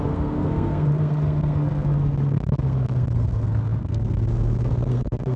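A 2000 Toyota MR2 Spyder's mid-mounted 1.8-litre four-cylinder engine running steadily under way, heard from the car with road rumble beneath it. The engine note rises a little about half a second in, then eases back.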